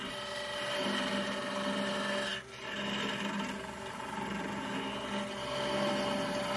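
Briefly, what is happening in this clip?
A 2 mm parting tool cutting into spalted beech spinning on a wood lathe.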